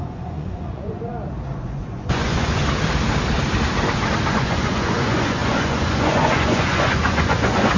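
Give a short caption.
High-pressure washer jet spraying the steel underframe and wheels of a cargo truck trailer.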